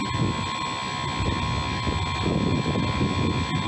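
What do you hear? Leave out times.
RC model boat's outboard motor running with a steady high-pitched whine.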